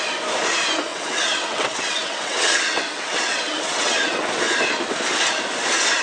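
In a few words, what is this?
freight train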